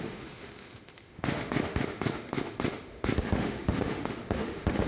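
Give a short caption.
A 120-shot consumer firework cake firing.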